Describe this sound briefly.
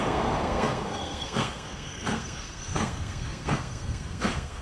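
Nickel Plate Road 765, a Lima-built 2-8-4 Berkshire steam locomotive, chuffing steadily under way.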